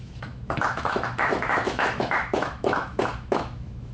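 Audience applauding, starting just under a second in and thinning out into a few separate last claps near the end.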